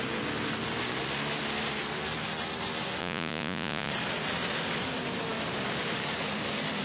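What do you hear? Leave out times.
Several dirt-track racing motorcycle engines running together, their pitch rising and falling over and over.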